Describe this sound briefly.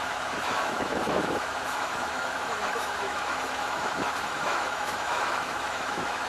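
Combine harvester engine running steadily at idle, with scattered rustles and clicks from straw being pulled by hand out of the machine.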